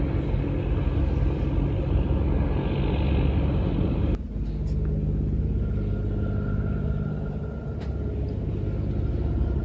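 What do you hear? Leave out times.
Low, steady engine rumble.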